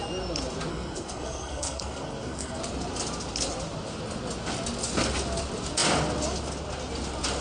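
Bird calls in the street, with two sharp knocks; the second, about six seconds in, is the louder.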